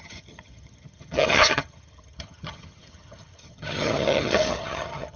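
A hand rubbing against the paper-towel lining and plastic sides of an egg tub: two rustling scrapes, a short one about a second in and a longer one around three and a half seconds in.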